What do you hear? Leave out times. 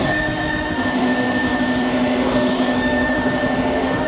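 Automatic-tool-changer CNC router running as its spindle works over a wooden board: a steady rushing machine noise with a high whine held throughout.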